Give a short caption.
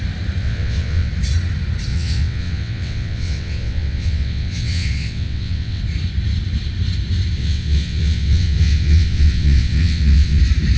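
Tank cars of a freight train rolling past.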